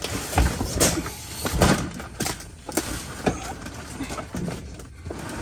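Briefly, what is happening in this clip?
Cardboard boxes full of hardcover books being shifted and dragged by hand: a run of knocks, scrapes and cardboard rustling.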